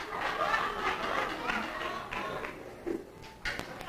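People's voices talking, with a few sharp knocks about three and a half seconds in.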